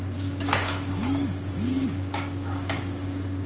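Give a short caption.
A utensil stirring penne pasta in a thick white sauce in a pot.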